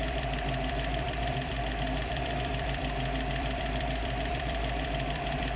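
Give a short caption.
Warm 347 stroker small-block Ford V8 with a Holley 4160 four-barrel carburetor idling steadily while its idle mixture screws are fine-tuned for the highest vacuum.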